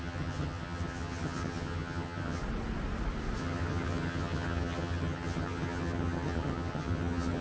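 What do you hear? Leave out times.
City street ambience.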